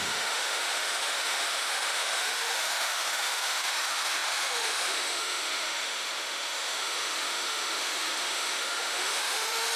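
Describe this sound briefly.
Handheld electric paddle mixer churning soaked cardboard pulp in a plastic bin.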